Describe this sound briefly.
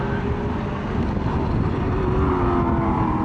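GT race car engines at racing speed, their notes rising and falling in steps through several gear changes.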